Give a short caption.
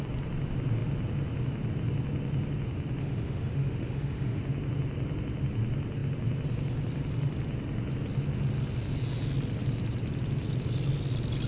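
Steady low rumble of a boat's engine under way, heard from the bow deck.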